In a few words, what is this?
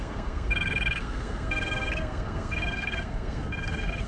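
crossing signal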